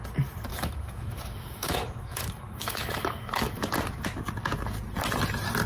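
Plastic MRE food pouch being opened by hand: irregular crackling and crinkling of the packaging with scattered sharp clicks, the loudest about two seconds in and a busier run in the second half.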